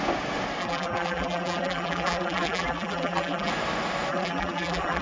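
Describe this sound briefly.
Cat 5130 hydraulic mining excavator digging: its diesel engine running steadily under load with a wavering whine, and a few short knocks as the bucket works the bank.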